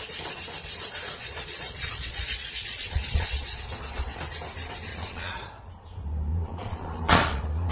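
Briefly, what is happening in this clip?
Hand-sanding the painted steel frame of a mini bike, wearing through the old coats of paint. First comes a run of fast, scratchy rubbing strokes.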